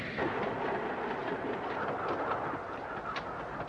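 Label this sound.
railway car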